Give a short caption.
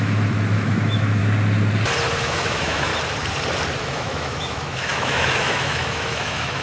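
Sea waves washing on the shore with wind.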